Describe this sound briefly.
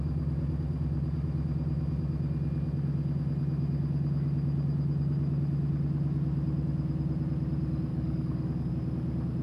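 Gorenje SensoCare washing machine running a service-mode test: the drum turns steadily with water swirling inside, giving a steady motor hum and a faint high whine that creeps slightly higher.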